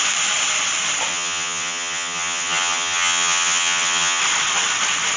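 Oil sizzling steadily in a nonstick kadai as thick adai batter is ladled in to fry, with a single sharp click a little past the middle.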